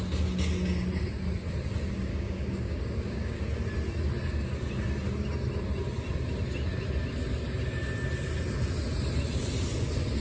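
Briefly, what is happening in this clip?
Freight train of tank cars and covered hoppers rolling past close by.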